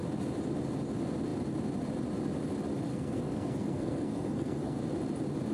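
Steady engine and airflow noise heard inside a jet airliner's cabin as it climbs after takeoff, an even, unbroken drone.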